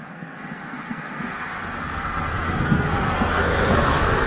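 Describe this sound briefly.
A road vehicle driving past.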